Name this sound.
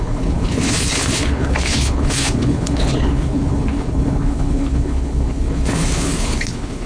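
paper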